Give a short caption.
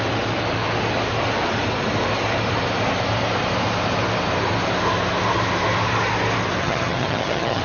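Pressure washer spraying a jet of water onto a pickup truck's engine bay: a steady hiss of spray, with an engine's steady low hum underneath.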